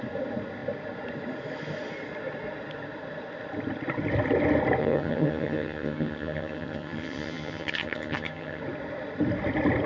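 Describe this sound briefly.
Scuba regulator exhalations heard underwater.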